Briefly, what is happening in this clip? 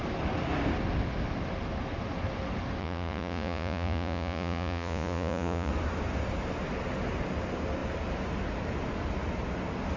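Steady low rumble with a faint steady hum running through it.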